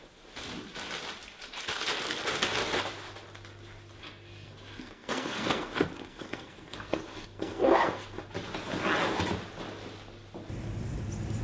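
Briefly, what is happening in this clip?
Backpack being handled and zipped: fabric rustling and several quick zipper strokes.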